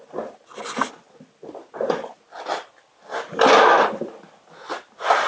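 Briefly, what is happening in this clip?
Rubber inner tube rustling and scraping against the tire and steel rim as hands work it into a snowblower tire, in a run of short, irregular scrapes.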